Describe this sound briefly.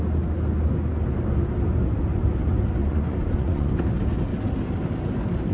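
Automatic tunnel car wash heard from inside the car: a steady rush of water spray and foam over the body with a low hum.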